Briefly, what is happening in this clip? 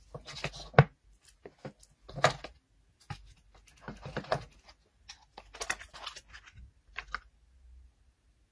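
White cardboard packaging being unpacked by hand.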